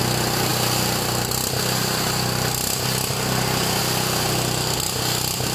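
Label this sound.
shredder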